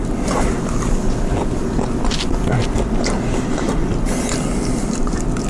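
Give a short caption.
Close-up chewing and biting of crispy fried Cornish hen, with small crunches and wet mouth sounds throughout.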